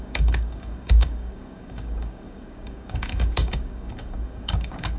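Computer keyboard keys tapped at irregular intervals as Blender shortcuts are entered, with some quick clusters of presses.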